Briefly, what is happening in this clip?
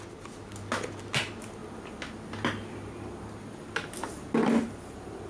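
Scattered plastic clicks and knocks from a mains plug being handled and pushed into an extension power socket.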